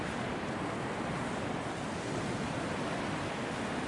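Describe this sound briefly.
Ocean surf washing steadily, an even rush of water with no single wave standing out.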